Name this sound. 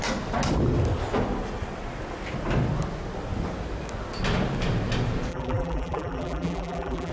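elevator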